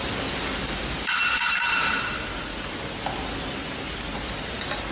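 A quick cluster of four short, ringing clinks of steel tools and parts knocking together about a second in, over a steady background hiss, with a few faint clicks near the end.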